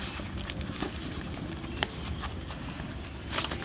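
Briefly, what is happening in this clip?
A fresh lotus leaf rustling and crinkling as it is folded by hand into a parcel around goose eggs, with small crackles and clicks.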